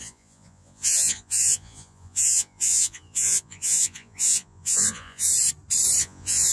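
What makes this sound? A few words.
spray can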